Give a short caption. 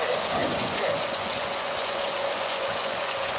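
Creek water flowing steadily, a continuous rushing wash.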